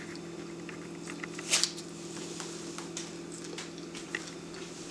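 Someone chewing crunchy pikliz, the Haitian pickled cabbage, carrot and pepper slaw: small scattered crunches and clicks, with one sharper crunch about two seconds in, over a steady low hum.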